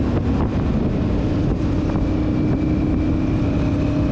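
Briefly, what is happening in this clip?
Motorcycle engines running together in a procession, several engine notes rising and falling over a steady low rumble.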